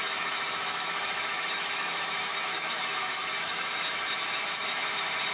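An engine running steadily on a construction site, an even mechanical drone with hiss and no change in pace.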